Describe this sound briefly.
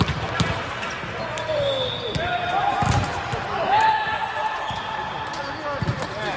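Indoor volleyball play: sneakers squeaking on the sport court, sharp smacks of the ball being hit at intervals, and players' voices calling across the hall.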